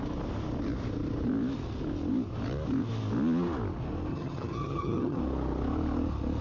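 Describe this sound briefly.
Enduro motorcycle engine revving up and down again and again.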